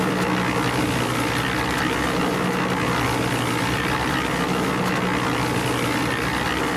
R. Vinte e Cinco de Junho, Cachoeira - BA, 44300-000, Brasil - Betoneira - Concrete Mixer
Betoneira (máquina de misturar concreto) na obra da rua Vinte e Cinco de Junho.
Concrete Mixer in the Vinte e Cinco de Junho street construction.
Cachoeira - BA, Brazil, 25 January 2018, 09:26